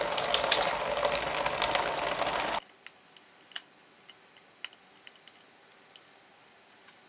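Tap water running and rushing for about three seconds, then cutting off suddenly. After that, a few light clicks and ticks as curly red chillies are broken up and dropped into a glass chopper jar.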